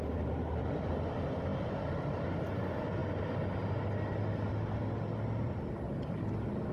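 Road traffic on a multi-lane boulevard: a bus and cars driving away, a steady rumble of engines and tyres with a low engine drone that eases about five and a half seconds in.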